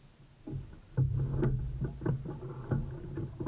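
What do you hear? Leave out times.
Single racing scull under way, recorded from its deck: repeated sharp knocks of the oars and rigging with each stroke over water running along the hull, under a steady low hum.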